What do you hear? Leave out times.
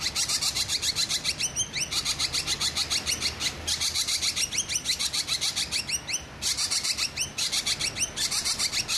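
Ashy drongo (srigunting kelabu) singing steadily in long runs of rapid, high chirping notes.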